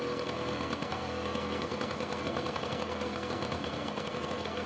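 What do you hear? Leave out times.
Honda Super Dio's 50 cc two-stroke scooter engine idling steadily, warmed up, while its carburetor adjusting screw is turned.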